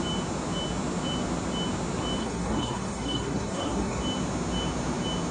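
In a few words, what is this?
linear accelerator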